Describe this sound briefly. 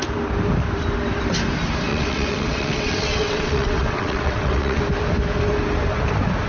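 Street traffic.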